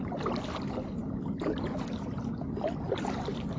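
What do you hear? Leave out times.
Kayak paddle strokes: the blades dipping and splashing, with water dripping and trickling off them in small irregular splashes. A steady low hum runs underneath.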